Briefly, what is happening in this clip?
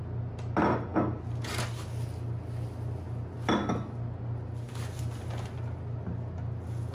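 Ceramic, terracotta and glass items set down on a hard tabletop one at a time: terracotta flower pots stacked into each other, a ceramic mug, a porcelain teacup on its saucer and a small glass, giving several sharp knocks and clinks. Between them a plastic shopping bag rustles as the items are taken out.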